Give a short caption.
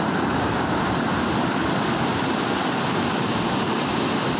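Unchalli Falls on the Aghanashini river in muddy flood, heavy water plunging down the rock face with a steady, unbroken rush.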